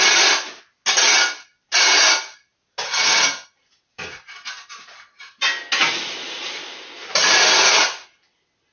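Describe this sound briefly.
Sand being sifted through a hanging round wire-mesh sieve.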